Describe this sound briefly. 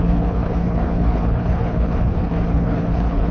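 Motorcycle engine and exhaust at a steady cruise, recorded on board.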